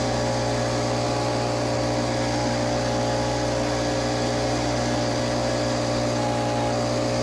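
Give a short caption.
Little Wonder Optimax walk-behind blower running steadily at a constant engine speed, its small gas engine and fan blowing pine needles across the ground.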